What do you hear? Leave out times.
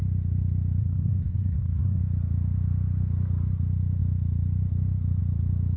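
Yamaha Tracer 900 GT's inline-three engine through an Akrapovic titanium full exhaust system with the dB killer removed, heard onboard while riding.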